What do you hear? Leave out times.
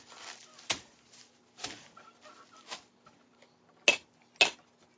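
Plastic grocery bags and snack pouches crinkling and rustling as items are set down on a countertop one after another, each landing with a soft knock.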